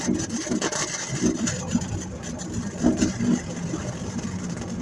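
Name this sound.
welder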